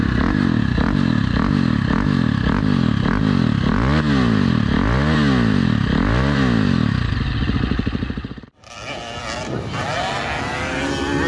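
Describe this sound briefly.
Off-road dirt bike engines running close by, their revs swelling and falling.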